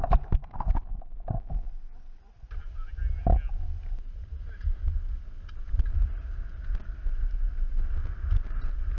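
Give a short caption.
Wind rushing over a body-mounted camera's microphone and a snowboard's base and edges sliding and carving on packed snow, a loud, steady rush.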